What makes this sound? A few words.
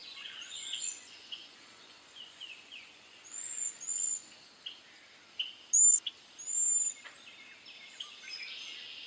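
cedar waxwing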